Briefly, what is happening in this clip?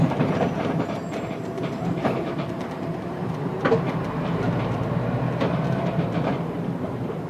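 City bus interior on the move: the engine runs steadily under rattles from the body.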